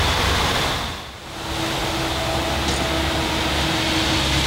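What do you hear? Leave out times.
A TW 6000 Stadtbahn light-rail train runs past with a steady low rumble of wheels and running gear.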